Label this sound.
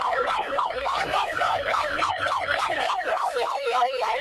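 megaphone siren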